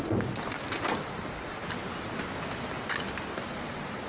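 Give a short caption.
Clicks and clunks of a pickup truck's door, canopy and tailgate being handled and opened.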